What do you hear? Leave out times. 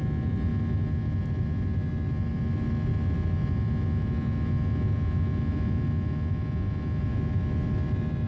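Cabin noise of a Boeing 737-700 climbing out after takeoff, heard beside its CFM56-7B engine. A steady heavy rumble with several steady whining tones above it.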